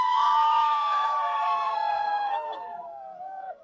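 Several women's voices crying out together in one long, high, loud shout. It holds for about three seconds, then the voices slide downward and break off just before the end.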